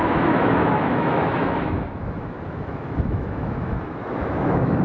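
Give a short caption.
Airbus A380's four Engine Alliance GP7200 turbofans running as the jet passes overhead: a loud, steady jet roar with a thin whine that sinks slowly in pitch.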